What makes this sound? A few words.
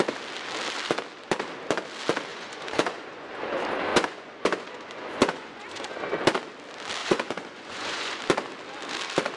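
fireworks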